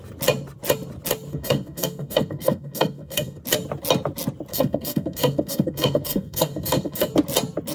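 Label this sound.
ratchet wrench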